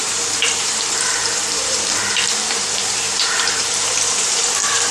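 Cauliflower hash brown patties shallow-frying in oil in a nonstick pan: a steady sizzle with scattered crackles and pops.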